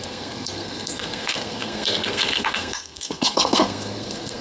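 Handling noise from a torch's cardboard packaging and nylon belt pouch: scattered rustles, crinkles and small clicks, busiest and loudest in the second half.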